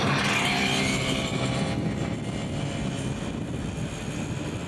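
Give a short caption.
A historic tram's motors running as it moves, heard from inside the cab.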